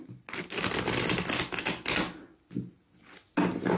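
A deck of oracle cards being shuffled by hand: a quick run of crisp papery clicks lasting about two seconds, then stopping.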